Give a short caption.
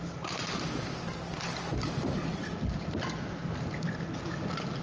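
Badminton rally.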